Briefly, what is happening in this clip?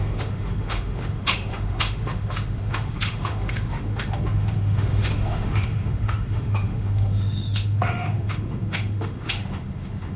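A man chewing and biting food, a Thai pounded long-bean salad eaten by hand, with many short wet clicks and crunches of eating. A steady low hum runs underneath.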